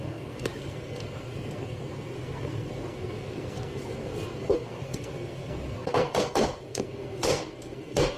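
Round metal cake pan full of batter knocked down on the countertop again and again, the usual way to level the batter and drive out air bubbles. A steady low hum lies under it, with one knock about four and a half seconds in and about eight quick knocks near the end.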